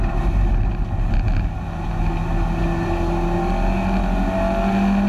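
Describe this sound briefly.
BMW 318ti Compact race car's four-cylinder engine running hard, heard from inside the stripped cabin.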